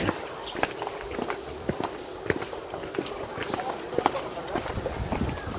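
Footsteps of people walking in shoes on a concrete path: faint, short steps, about two a second.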